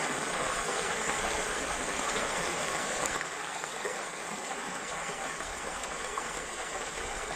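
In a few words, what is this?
stream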